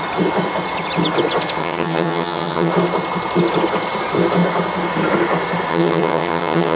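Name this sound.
steam locomotive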